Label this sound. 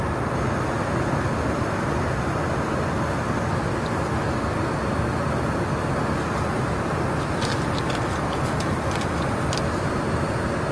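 airplane cabin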